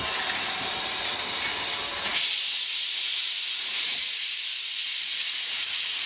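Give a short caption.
Small 1899 SLM Winterthur steam tank locomotive venting steam.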